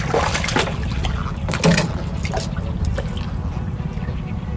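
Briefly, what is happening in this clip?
A hooked fish splashing and thrashing at the water's surface as it is drawn in on the line.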